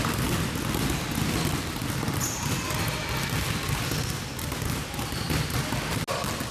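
Many basketballs being dribbled at once on a wooden gym floor: a dense patter of overlapping bounces that never lets up.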